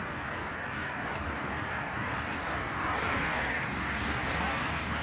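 Steady road-traffic noise, an even rush that swells a little about halfway through.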